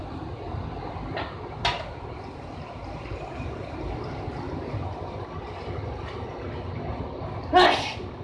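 Raw cow's milk pouring in a thick stream from an aluminium milk can into an enamel basin, a steady rush and splash of liquid. A short loud voice cuts in briefly near the end.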